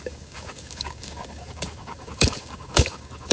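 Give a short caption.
Hatchet chopping small dry sticks into kindling: about twenty sharp, irregular strikes of the blade into wood.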